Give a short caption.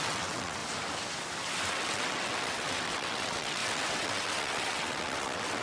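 Waves washing in.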